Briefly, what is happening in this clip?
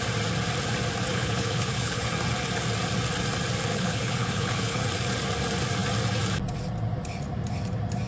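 Sliced pork frying in a non-stick pan, sizzling in two long spells while it is stirred with chopsticks, over a steady low hum.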